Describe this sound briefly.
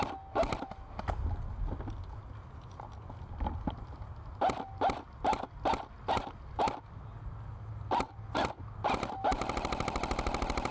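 Airsoft electric rifle firing.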